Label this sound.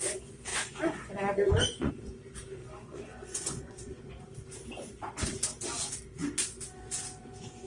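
room tone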